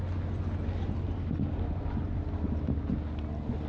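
Footsteps on a paved path, a few faint irregular knocks over a steady low rumble.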